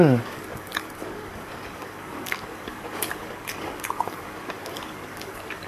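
A brief hum rising then falling in pitch, then mouth sounds of eating soft, creamy durian flesh: wet chewing with scattered lip smacks and clicks.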